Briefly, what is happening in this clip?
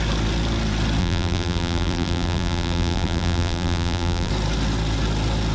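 Boat engine running steadily while under way.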